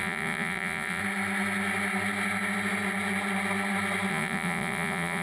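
Quadcopter's electric motors and propellers running steadily in flight, a loud, even hum with a strong low tone and a hiss above it, heard from the camera mounted on the multirotor.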